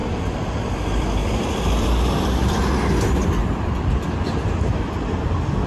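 Street traffic noise: a steady low rumble that swells about two to three seconds in.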